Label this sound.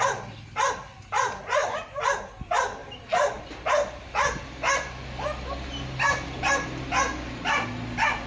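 dog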